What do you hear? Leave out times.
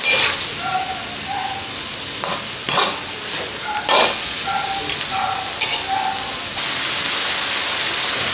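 Chicken pieces with onion and garlic sizzling in oil in a steel wok, while a metal spatula scrapes and clanks against the wok as they are stirred.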